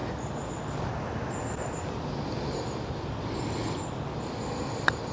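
A putter strikes a golf ball once, a single sharp click about five seconds in. It sits over steady outdoor background noise with faint, high, short chirps repeating.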